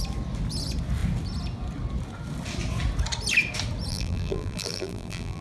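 Budgerigars chirping and chattering in short high calls, with one louder falling squawk about two-thirds of the way in, over a low rumble.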